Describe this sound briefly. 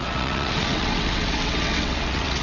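A heavy engine running steadily at a constant speed, with no revving.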